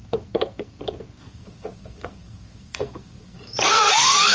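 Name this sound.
cordless drill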